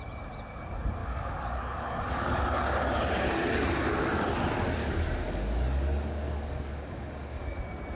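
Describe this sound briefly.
Cars passing on the road by a railroad crossing.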